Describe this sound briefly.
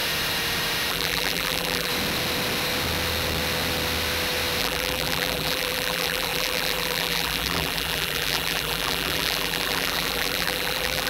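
A motor running steadily close to the microphone over a heavy rushing noise.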